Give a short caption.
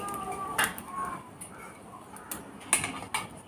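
Metal clinks from a stainless-steel oil can and its lid being opened and handled.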